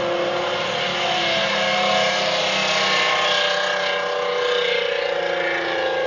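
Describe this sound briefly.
Tank driving across rough dirt ground: its engine runs with a steady whine that wavers slightly in pitch over a constant noisy rumble from the running gear.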